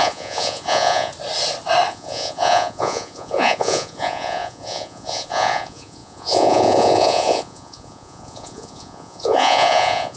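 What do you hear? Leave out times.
Someone eating instant cup noodles.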